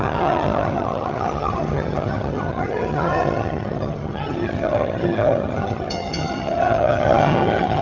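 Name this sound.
crowd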